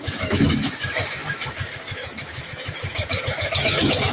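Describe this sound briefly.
Stationary engine driving the winch of a concrete lift hoist, running steadily with a fast regular beat while the concrete bucket is hoisted up the tower.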